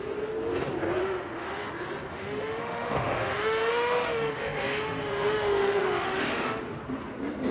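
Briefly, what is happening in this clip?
Drift cars sliding around a track, their engines revving up and down over and over with tyres squealing and skidding.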